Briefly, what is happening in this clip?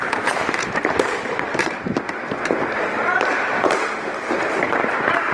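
Ball hockey play: a rapid, irregular series of sharp clacks and cracks from sticks striking each other and the ball, and the ball hitting the boards.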